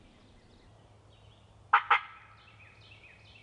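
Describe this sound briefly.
A hand-held turkey call blown at the mouth, imitating a wild turkey: two pairs of sharp notes.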